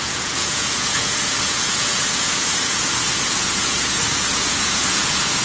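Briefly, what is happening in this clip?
Steady running noise of a parallel twin-screw granulation extrusion line and its plant machinery: a dense hiss with a faint steady hum tone.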